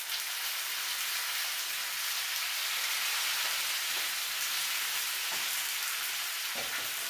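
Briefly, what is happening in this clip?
Frying pan of onions in hot oil sizzling loudly as tomatoes are tipped in.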